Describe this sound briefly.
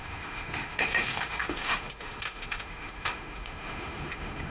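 Wooden saag masher (ghotna) knocking and scraping against the inside of a steel pot.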